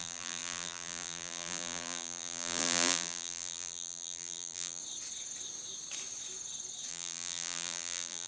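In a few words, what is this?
insects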